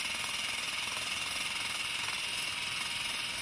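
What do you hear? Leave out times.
Small handheld rotary tool running at high speed with a steady high whine as its small wheel cleans and polishes the brass tube of a carnyx. It stops and restarts several times.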